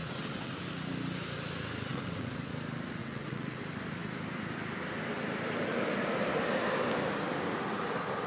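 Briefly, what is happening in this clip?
Outdoor background noise.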